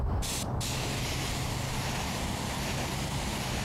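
Compressed-air spray gun spraying automotive primer: a short blast of air about half a second in, then a steady spraying hiss that cuts off suddenly just before the end.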